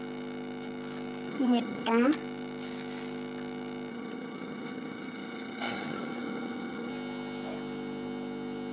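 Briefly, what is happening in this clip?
Steady electrical hum.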